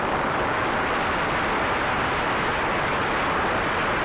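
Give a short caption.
Wind rushing over the onboard camera of a Mini Talon RC plane in flight, with the faint steady tone of its Sunnysky 2212 brushless motor and propeller underneath.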